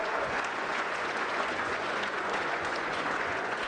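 Large crowd applauding steadily, dense clapping with no break.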